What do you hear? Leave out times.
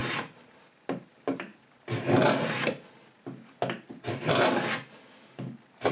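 Lie-Nielsen No. 66 beading tool's hardened steel scraper blade scraping a profile along a narrow strip of wood in repeated push strokes.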